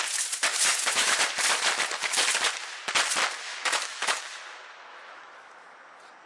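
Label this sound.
firecracker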